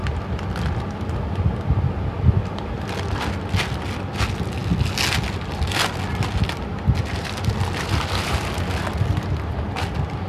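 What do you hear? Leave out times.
Plastic packaging and bubble wrap crinkling and crackling as it is handled and pulled open by hand, in irregular bursts of rustling throughout.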